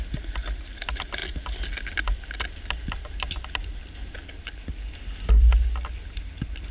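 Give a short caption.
Underwater sound of a scuba diver's gear heard through the camera housing: scattered clicks and crackles, a thump.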